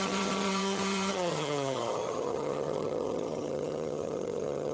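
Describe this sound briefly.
Two-stroke chainsaw pull-started.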